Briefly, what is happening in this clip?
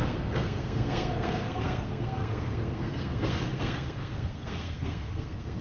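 A State Railway of Thailand passenger train running along the track, heard from inside a carriage with open windows: a steady low rumble of the wheels with irregular clacks over the rail joints.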